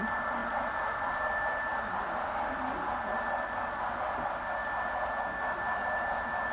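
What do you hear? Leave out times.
HO-scale model freight train running: a steady whir of wheels rolling on the rails, with a steady high whine over it.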